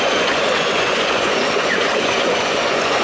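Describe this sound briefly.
Steady rush of water splashing and churning into a fish pond, with the surface stirred by a crowd of baby catfish.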